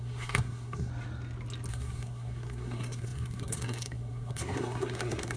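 A thin stream of standing water draining out of a clogged garbage disposal's loosened drain pipe and splashing into a plastic bucket, with scattered drips. Faint and steady, a little louder near the end.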